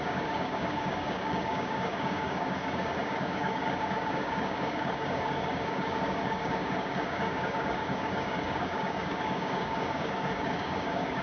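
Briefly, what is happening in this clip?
Fellows 4-60 rack gear shaper running with its cutter ram stroking up and down and no workpiece on the table, so not cutting: a steady mechanical running noise with a constant high whine.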